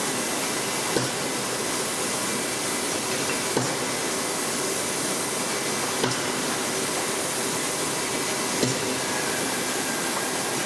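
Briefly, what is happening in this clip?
Sparkling-wine disgorging line running: a steady machine hiss and hum.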